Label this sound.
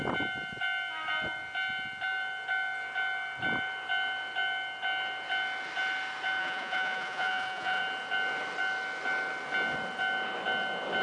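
crossing bell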